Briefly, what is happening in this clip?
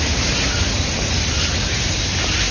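Forest ambience on a walk.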